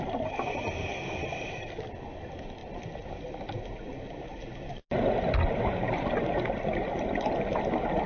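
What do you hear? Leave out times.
Scuba diver's breathing heard underwater through a GoPro housing: exhaled bubbles gurgling from the regulator in a steady rush of water noise, cut off sharply for a moment a few times.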